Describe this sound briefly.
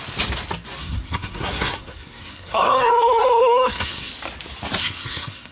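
Large cardboard presentation box being handled and its lid lifted: faint rustling and scraping of the board.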